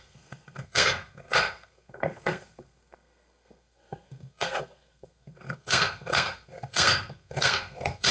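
Kitchen knife chopping baby carrots: a string of sharp, irregular knocks as the blade cuts through and strikes the cutting board, pausing for a moment a little past the middle before the cuts resume faster.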